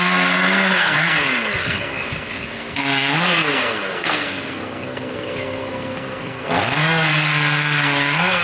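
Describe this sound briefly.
Petrol chainsaw idling.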